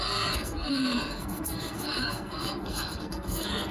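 A person's excited breathing: several short, breathy gasps and sharp breaths in a row. Light clicks of photocards being handled run under them.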